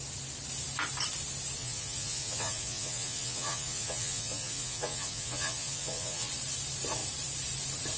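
Chopped onions sizzling steadily in hot oil in a non-stick frying pan while a wooden spatula stirs and scrapes them in short strokes about twice a second. Two sharp knocks come about half a second in, and a low steady hum runs underneath.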